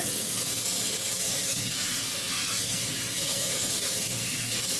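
Water running steadily from a kitchen tap into a stainless-steel sink, with one short sharp knock just after the start.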